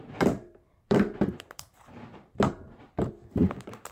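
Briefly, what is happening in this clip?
Thick pink butter slime squeezed, pressed and poked by hand, giving a dozen or so sharp, irregular clicks.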